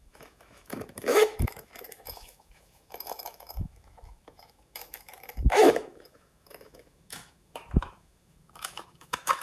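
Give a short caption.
Hands handling a plastic toy makeup case and glass nail polish bottles: scattered clicks, taps and rustles.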